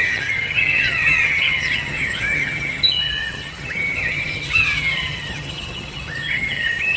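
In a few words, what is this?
birds, surf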